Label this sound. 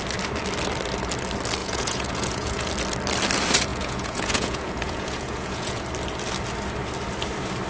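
aluminium foil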